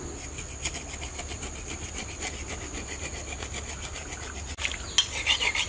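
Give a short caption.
Water sloshing as a man wades in a shallow stream.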